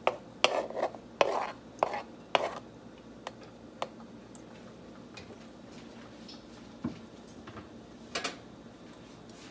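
Kitchen knife scraping and tapping on a plastic cutting board as chopped kimchi is pushed off onto a plate: a quick run of short scrapes and knocks in the first three seconds, then a few scattered light knocks.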